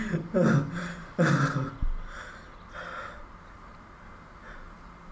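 A man laughing in three short bursts, then tailing off into breathy exhales and quiet snorts.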